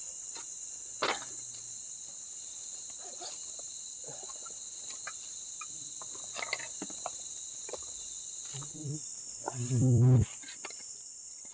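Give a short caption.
Steady high hiss of a forest insect chorus, with a few sharp clicks and knocks of camping gear being handled.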